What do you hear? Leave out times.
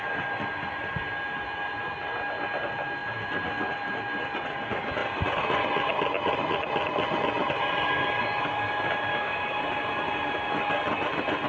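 Electric hand mixer running at speed, its motor whining steadily while the beaters rattle in a plastic tub, whisking egg whites into foam.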